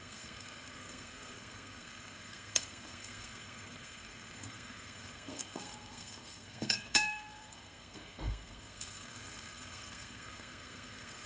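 Romaine lettuce sizzling on a wire-mesh grill over direct flame, a steady low hiss. Scattered clicks of metal mesh and tongs, then a cluster of clinks a little past halfway: the loudest is a sharp ringing clink as the wire grill knocks against a ceramic bowl, followed by a dull knock.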